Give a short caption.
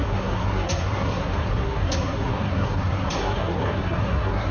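Vertical form-fill-seal packing machine running, heard from inside its cabinet.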